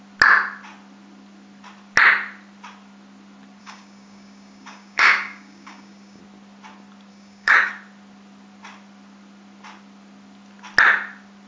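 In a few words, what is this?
hand clap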